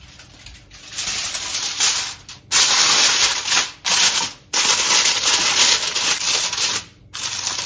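Aluminium foil crinkling and rustling as hands press and smooth it over a baking dish, starting about a second in and going in four spells with short pauses.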